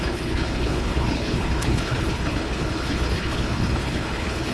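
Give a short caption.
Steady hiss and low hum of an old cassette tape recording with faint room tone and no speech, broken only by a few faint ticks.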